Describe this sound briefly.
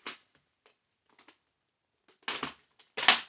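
Hard plastic VHS clamshell case being handled and opened: a series of sharp clicks and clacks.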